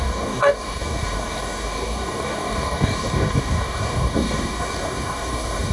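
Loaded sugarcane truck's engine running low as it drives slowly along a rutted dirt track, with one short, loud horn toot under half a second in.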